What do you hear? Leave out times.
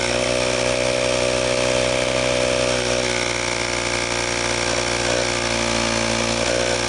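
Air compressor motor starting abruptly and running steadily, building air pressure on an oil pressure switch under bench test.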